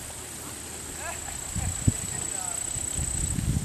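A horse walking on an arena's sand footing, with soft hoofbeats and a single sharp knock about two seconds in. A steady high insect-like whine sits underneath.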